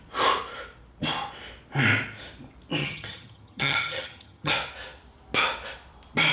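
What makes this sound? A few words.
breathing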